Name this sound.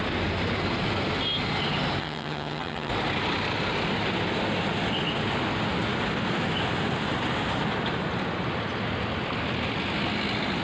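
street traffic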